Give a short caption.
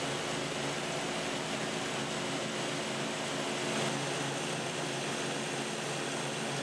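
Powermatic 11-inch metal lathe running under power, its 1.5 hp motor and gearing giving a steady hum while the tool turns down a metal bar.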